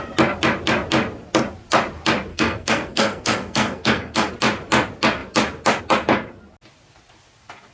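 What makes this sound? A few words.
wood knocking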